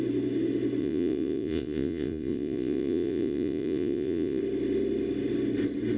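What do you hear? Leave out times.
Drift gillnet boat under way.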